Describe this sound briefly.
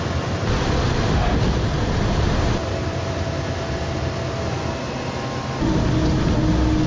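Boeing B-29 Superfortress's four Wright R-3350 radial engines and propellers running at low power as the bomber rolls out on the runway after landing. The sound is heard alternately from outside the aircraft and from inside the cabin.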